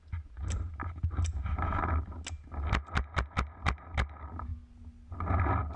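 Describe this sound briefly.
Paintball markers firing: scattered sharp pops.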